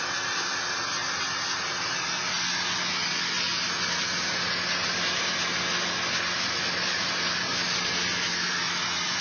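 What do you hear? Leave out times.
Cessna 172's single piston engine and propeller running steadily in flight, heard from inside the cabin with a constant hiss of wind.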